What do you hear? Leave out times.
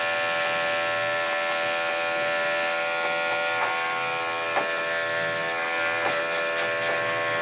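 Electric dog grooming clippers fitted with a #40 blade, running with a steady buzz as they shave hair from a dog's leg and paw.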